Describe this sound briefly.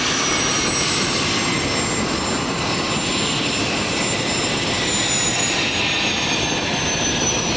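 Gulfstream G550 business jet's twin turbofans running at high thrust.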